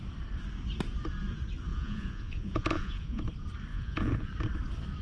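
Birds calling in short wavering calls, with several sharp clicks close by and a steady low rumble of wind on the microphone.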